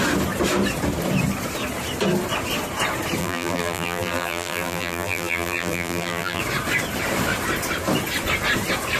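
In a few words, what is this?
quail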